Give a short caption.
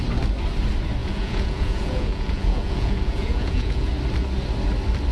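Interior running sound of a JR 115-series electric train, heard from inside motor car MoHa 114: a steady, loud rumble of wheels and running gear on the rails, with a faint steady hum over it.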